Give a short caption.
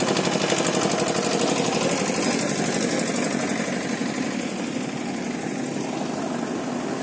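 Engine running steadily and loudly with a fast, even pulse.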